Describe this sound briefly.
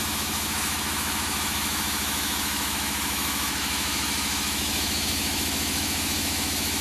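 Vertical band sawmill running with a steady machine drone while a teak log is fed through the blade.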